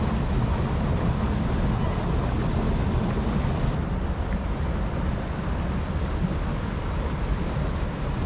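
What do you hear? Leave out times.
Small woodland waterfall and stream rushing steadily over rocks into a pool.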